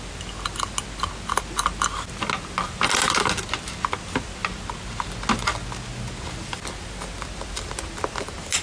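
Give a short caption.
Fingers handling a clear plastic piece and thick sticky tape: scattered light clicks and taps.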